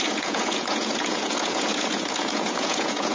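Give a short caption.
Light rain, with raindrops tapping irregularly on a window pane over a steady hiss.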